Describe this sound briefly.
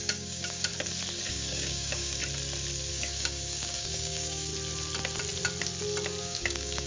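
Chopped onion sizzling in hot oil in an aluminium pressure cooker, stirred with a steel ladle that clicks and scrapes against the pan again and again. It is the first frying of the onion in the tempering oil.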